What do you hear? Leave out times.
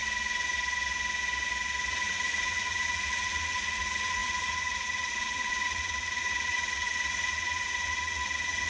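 Sikorsky HH-60 Pave Hawk helicopter in flight, heard from inside its cabin: a steady high whine over a low, rapid rotor throb.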